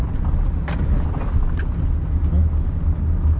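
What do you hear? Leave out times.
Car driving along a road: a steady low rumble of engine and tyres.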